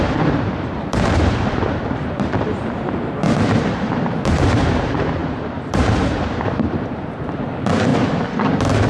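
Aerial firework shells bursting, about seven sharp bangs at uneven gaps of roughly one to two seconds, each trailing off into a rolling echo.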